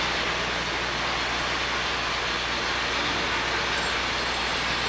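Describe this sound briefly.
HO scale model trains running on the layout.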